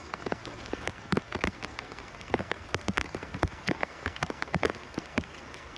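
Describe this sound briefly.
Heavy rain falling on broad leaves, a dense steady hiss.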